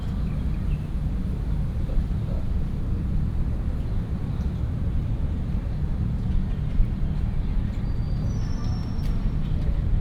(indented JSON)
{
  "title": "普慶公園, Zhongli Dist., Taoyuan City - in the Park",
  "date": "2017-11-29 09:09:00",
  "description": "in the Park, Traffic sound, Birds and Dog, The plane passed by, Binaural recordings, Sony PCM D100+ Soundman OKM II",
  "latitude": "24.95",
  "longitude": "121.25",
  "altitude": "153",
  "timezone": "Asia/Taipei"
}